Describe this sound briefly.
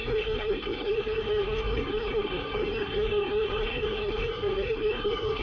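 Electric bike motor whining at a steady pitch while riding, with wind rumbling on the microphone.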